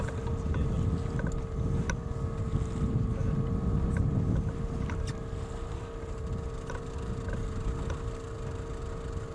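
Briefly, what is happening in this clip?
Small outboard motor running steadily as it pushes an inflatable boat at trolling speed, with a constant hum. Wind buffets the microphone in gusts, and a few faint clicks sound now and then.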